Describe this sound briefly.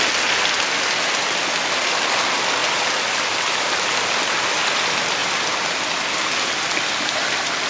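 Heavy rain pouring down in a downpour.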